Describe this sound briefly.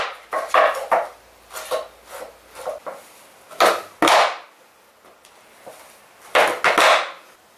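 Skateboard tricks on a concrete floor: the wooden tail snaps against the ground and the board and wheels clack back down on landing.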